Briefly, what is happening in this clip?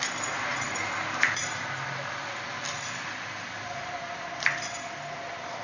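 Kitchen knife chopping vegetables on a wooden block: a dozen or so sharp, irregular knocks of the blade hitting the wood.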